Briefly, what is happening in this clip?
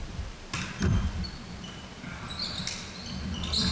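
A volleyball bounced on a wooden sports-hall floor.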